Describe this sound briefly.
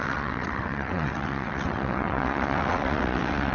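Road traffic: cars passing on a road, a steady noise of tyres and engines.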